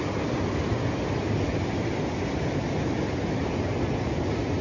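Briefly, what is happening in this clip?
Steady loud rush of white-water river rapids pouring over rocks, an even, unbroken roar of water.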